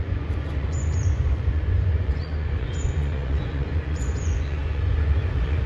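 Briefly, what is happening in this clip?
Small birds chirping again and again, short high falling chirps, over a steady low rumble.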